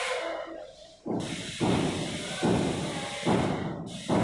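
Airless paint sprayer spraying primer: the hiss from the gun stops for about a second, then resumes, with the pump thudding at each stroke about once every 0.8 seconds.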